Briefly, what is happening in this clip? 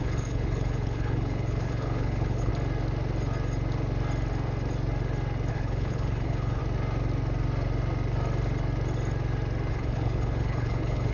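John Deere 140 garden tractor's single-cylinder Kohler engine running steadily under load while pulling a sleeve-hitch moldboard plow through sod.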